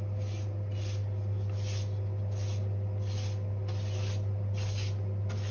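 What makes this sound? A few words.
paintbrush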